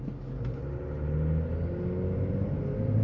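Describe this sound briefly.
Inside the cab, a 3.0-litre Duramax inline-six turbodiesel pulls away from idle.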